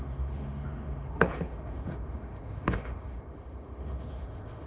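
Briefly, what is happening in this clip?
Sticky bread dough being scraped out of a bowl with a silicone spatula onto a glass tabletop: faint scraping.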